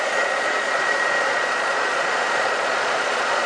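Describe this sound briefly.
Handheld hair dryer running steadily: an even rush of blown air, with a thin steady high tone running alongside.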